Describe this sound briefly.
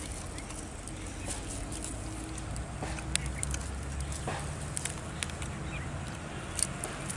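Outdoor ambience with a low steady rumble and many scattered small clicks and ticks.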